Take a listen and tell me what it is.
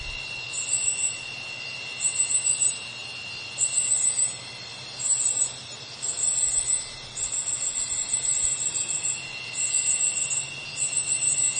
Costa Rica 3 Insects
ambiance, central-america, costa-rica, field-recording, insects, nature, night-time, nighttime, summer